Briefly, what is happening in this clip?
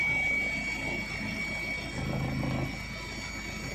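Helicopter cabin noise in flight: a steady low drone of engine and rotor with a steady high whine, swelling louder a few times.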